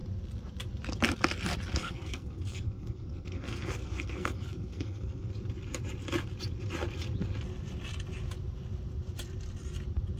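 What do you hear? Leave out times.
Kitchen knife cutting around the core of a raw cabbage head on a wooden cutting board: irregular crunching cuts and scrapes.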